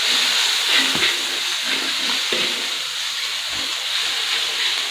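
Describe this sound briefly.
Ground chili spice paste sizzling in hot oil in a wok, with short scrapes and taps of the spatula stirring it; the sizzle slowly dies down.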